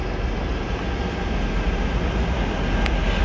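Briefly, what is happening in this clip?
Two ST44 diesel locomotives' two-stroke V12 diesel engines running as they haul a freight train away from a station stop, a steady throbbing drone with a deep rumble that grows steadily louder as they approach and pass.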